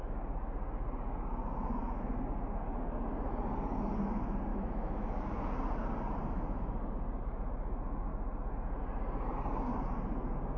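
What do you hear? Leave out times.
City road traffic heard from a stopped motorcycle at an intersection: cars pass one after another, each a swell of engine and tyre noise that rises and fades, over a steady low rumble.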